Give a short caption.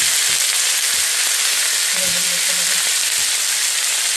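Pork belly strips, sausages and shrimp sizzling in their fat on a hot flat iron griddle plate.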